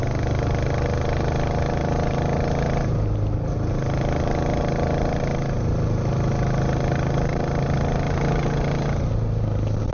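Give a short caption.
Royal Enfield Classic 350's 349 cc single-cylinder engine pulling uphill under load.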